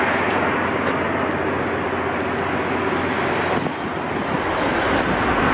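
Steady road traffic noise, a continuous rushing hiss, dipping briefly about two-thirds of the way through.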